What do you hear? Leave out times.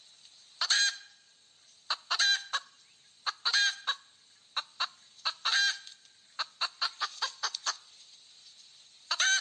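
Hen cackling.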